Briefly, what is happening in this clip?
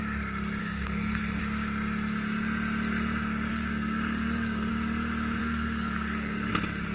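ATV engine running at a steady speed under way, heard from the machine itself as an even drone.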